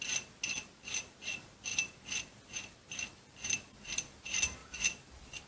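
Steel lock nut being turned by hand down the threaded end of a mini lathe headstock spindle, giving faint metallic clicks about two to three times a second as it goes on. The nut's thread is cut out of true, which the owner calls threaded way out of whack.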